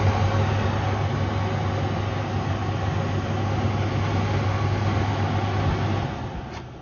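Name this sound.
tumble dryer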